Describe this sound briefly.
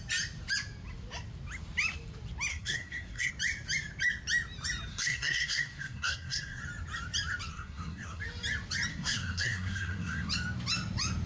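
A litter of young puppies whimpering and yelping.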